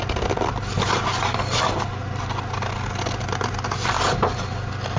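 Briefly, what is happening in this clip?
Scissors cutting through a sheet of A4 paper, with irregular snips and paper rustling, over a steady low hum.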